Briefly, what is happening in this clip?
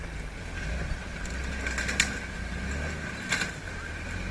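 Lifted 4x4's engine running at low revs as it crawls over boulders, heard faint as a low, wavering rumble.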